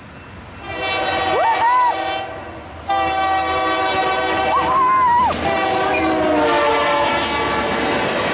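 Union Pacific freight locomotive UP 9992, running long hood forward, sounding its air horn: a short blast, then a long one whose pitch drops as it passes. The locomotive and its wheels then rumble past.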